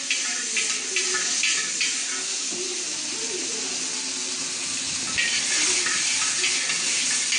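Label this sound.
wok stir-frying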